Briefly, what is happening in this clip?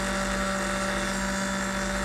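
Hobby CNC router milling a wooden board.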